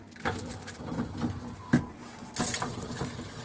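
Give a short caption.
Clicks and knocks of hands working at the exposed wash pump of a Maytag Jet Clean Quiet Pack dishwasher.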